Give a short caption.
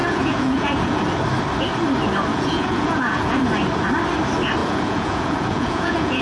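Steady running noise inside the cabin of a Nippori-Toneri Liner 330-series rubber-tyred automated guideway train, with indistinct voices talking throughout.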